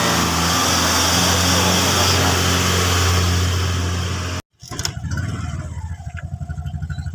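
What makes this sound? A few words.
motorcycle engine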